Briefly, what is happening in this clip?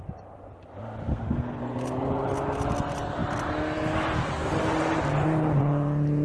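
A rally car drives past on a snow-covered special stage.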